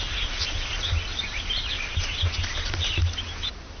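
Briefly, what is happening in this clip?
Jungle ambience of many small birds chirping and chattering in a dense, irregular chorus, with a few dull footstep thuds on the trail.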